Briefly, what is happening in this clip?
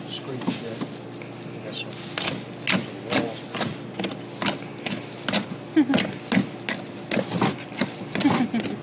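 Electric hand mixer running in a plastic bowl of stiffening ice cream.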